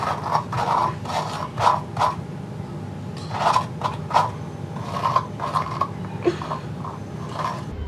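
Detangler brush drawn through long wet hair in quick repeated strokes, about two a second, each stroke a short scratchy rub as the bristles work out knots. The strokes pause briefly about two and a half seconds in, then carry on.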